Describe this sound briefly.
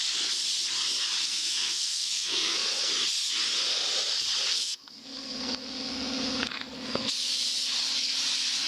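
Gravity-feed air spray gun hissing steadily as it sprays base coat paint.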